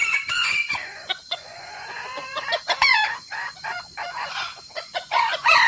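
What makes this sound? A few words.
chicken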